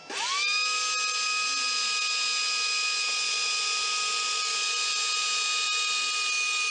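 Rotary-tool spindle of a homemade CNC router spinning up about half a second in, rising quickly in pitch, then running at a steady high-pitched whine.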